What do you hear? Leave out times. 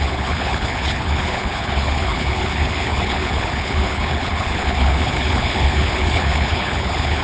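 Snowmobile running steadily at trail speed: engine and track noise under a constant rush, with a strong low rumble.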